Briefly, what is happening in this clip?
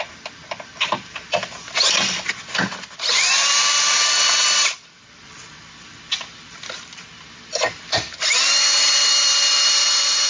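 A cordless power driver with a 10 mm socket unscrews the bolts of a 12V battery hold-down bracket. There are clicks and knocks as the socket is fitted onto the bolts.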